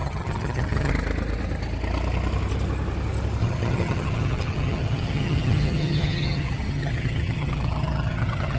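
Tractor engine running steadily, growing louder for about a second around five and a half seconds in.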